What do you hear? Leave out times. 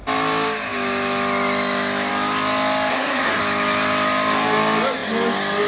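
Chevrolet Corvette C7's V8 with a Capristo exhaust, held at high revs in a burnout with the tyres spinning to warm them. It is a loud, steady note that starts suddenly.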